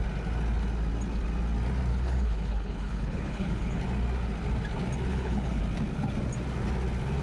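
Motor vehicle driving over a rutted muddy dirt track, heard from inside the cabin: a steady low engine and road rumble.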